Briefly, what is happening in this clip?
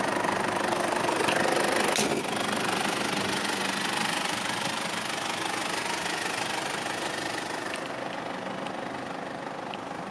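The Mitsubishi Pajero's 2.8-litre turbo-diesel engine idling steadily, with a few sharp clicks on top.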